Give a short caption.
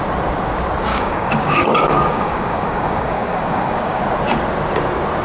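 Pencil and a small try square being handled on a wooden board while marking out: light scratching and faint clicks.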